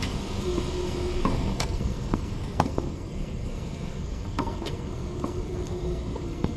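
A tennis rally on a hard court: about seven sharp pops at irregular spacing, from racket strings striking the ball and the ball bouncing.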